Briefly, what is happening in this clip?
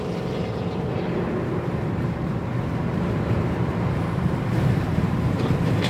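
Car driving at highway speed heard from inside the cabin: a steady engine and tyre rumble.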